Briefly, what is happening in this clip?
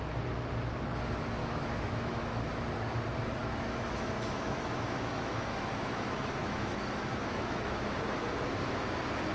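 Cabin noise of an MTR M-Train pulling out of the station into the tunnel: a steady rumble of wheels and running gear with air-conditioning hiss.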